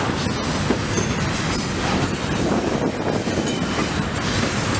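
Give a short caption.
Double-stack intermodal freight cars rolling past close by: a steady, loud rumble of steel wheels on rail, with short high-pitched wheel squeals coming and going and scattered knocks of wheels over the rail.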